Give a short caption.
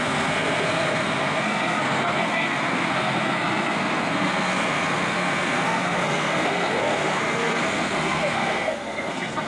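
Heavy Iveco tractor unit's diesel engine running as it hauls a 250-tonne load at walking pace, under the chatter of a crowd of onlookers.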